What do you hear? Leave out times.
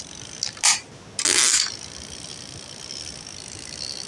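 Handling noise from a small plastic timer motor being turned over in the fingers.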